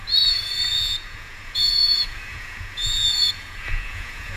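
A high whistle blown three times, each blast a steady, shrill tone: the first about a second long, the next two shorter.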